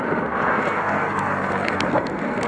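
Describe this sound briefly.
Wind rushing over the microphone of a camera on a moving bicycle, with a pickup truck overtaking close alongside.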